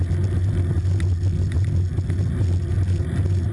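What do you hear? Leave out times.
Loud, steady low rumble of wind buffeting and road vibration picked up by a camera mounted on the handlebars of a moving road bike.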